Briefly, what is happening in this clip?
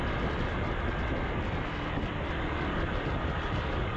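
Motorcycle engine running at a steady cruise, mixed with wind rush and tyre noise on a gravel road.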